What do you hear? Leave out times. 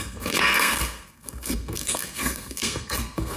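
Thick, glossy slime being squeezed, poked and folded by hand, giving many quick sticky clicks and pops. The handling comes in three bouts.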